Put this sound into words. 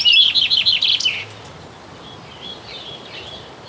Soundscapes > Nature
A bird, a horse and a gust of wind
Birds sing in a tree, a huge gust of wind blows through, and then a horse brays.